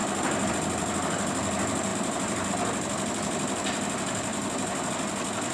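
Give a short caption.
Jensen #75 toy steam engine running steadily, its single piston and flywheel driving a small DC motor as a generator. It is a continuous light mechanical clatter with hiss, growing slightly quieter over time.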